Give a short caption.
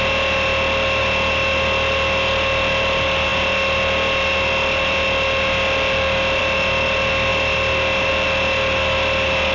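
Blade 400 electric RC helicopter in flight, heard close up from a camera mounted on it: a loud, steady high whine from the motor and gears over rotor noise, its pitch holding level throughout.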